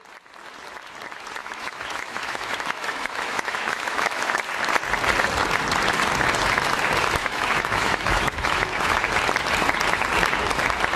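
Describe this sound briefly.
Theatre audience applauding at a curtain call.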